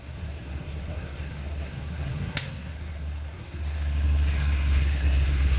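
Low, steady rumble of a motor vehicle's engine, swelling louder about three and a half seconds in, with one sharp click near the middle.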